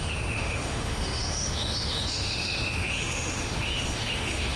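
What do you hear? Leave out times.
Many small birds chirping and twittering in fast, overlapping trills.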